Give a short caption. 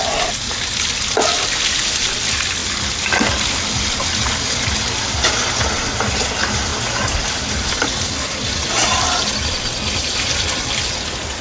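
Chef's knife chopping an onion on a wooden cutting board: sharp knocks of the blade striking the board, first in short groups.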